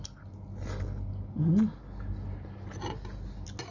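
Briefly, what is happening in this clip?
Close-up eating sounds: chewing and a spoon clinking against plates and a bowl, over a steady low hum.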